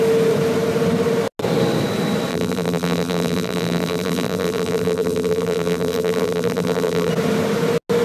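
Inside a BKM 321 trolleybus moving slowly in traffic: a steady electrical whine from its drive equipment over the cabin's rumble. The sound cuts out for an instant twice.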